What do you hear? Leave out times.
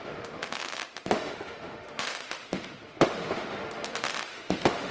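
Dominator DB5801 Extreme Caution, a 63-shot 500-gram consumer aerial fireworks cake, firing its shots.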